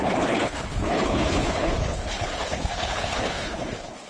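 Snowboard sliding and carving over soft spring snow, the board's base hissing and scraping steadily, with wind rushing over the camera microphone.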